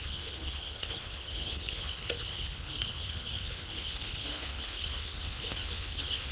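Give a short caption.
Meat sizzling and broth simmering on an electric hotpot grill, over a steady pulsing chirp of insects.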